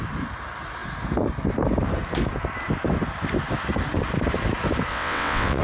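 Wind buffeting the phone's microphone in irregular low rumbling gusts, with one sharp knock about two seconds in.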